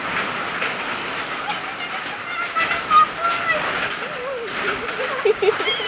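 Steady rain hiss on the ground, with faint voices now and then.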